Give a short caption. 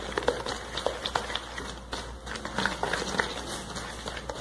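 A spatula stirring thick cornmeal cake batter in a bowl, working in freshly added wheat flour. It makes irregular soft scrapes, knocks and wet slaps against the bowl.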